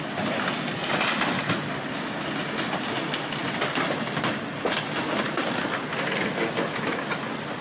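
Moored motor cruisers being crushed by a cement carrier's bow: irregular sharp cracks and crunches of breaking boat hulls and fittings over a steady rushing noise.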